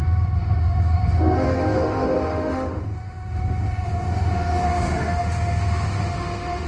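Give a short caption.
Diesel freight locomotives passing close by with a heavy, deep engine rumble.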